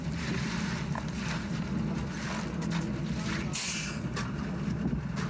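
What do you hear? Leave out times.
Transit mixer truck's diesel engine running steadily as its rotating drum discharges wet concrete down the chute, with gritty sliding and scraping of the concrete.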